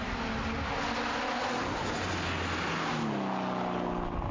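The FPV F6 ute's built, turbocharged Barra straight-six runs hard at high revs over loud tyre noise from wheelspin. About three seconds in, the tyre noise eases and the engine's pitch falls as the revs drop.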